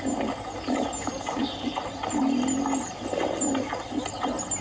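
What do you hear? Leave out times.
Wild animals giving short low grunts in a quick, irregular stream, with faint high chirps now and then above them.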